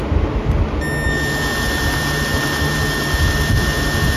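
Cordless drill with a 7/64 bit running slowly, boring into the soft aluminum plug over a Harley-Davidson CV carburetor's air/fuel mixture screw. A steady motor whine that drops out for about a second at the start, then carries on evenly.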